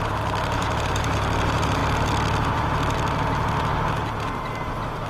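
Vehicle engine and road noise heard inside the cab while driving at night: a steady low drone with a constant rushing hiss.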